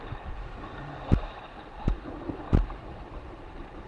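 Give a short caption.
Water sloshing and lapping around the hull of an RS600FF foiling dinghy in shallow chop, with wind on the microphone.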